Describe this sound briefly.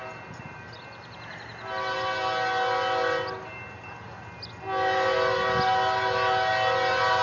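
Diesel freight locomotive's multi-chime air horn sounding four blasts.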